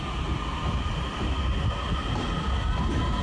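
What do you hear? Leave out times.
DART electric commuter train moving past the platform.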